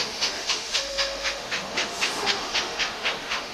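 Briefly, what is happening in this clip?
Steam locomotive puffing as it draws slowly towards the platform, its exhaust beats in a fast, even rhythm over a steady hiss of steam, growing a little louder as it comes closer.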